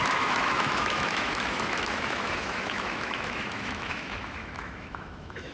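Arena audience applauding, loud at first and dying down over the last few seconds.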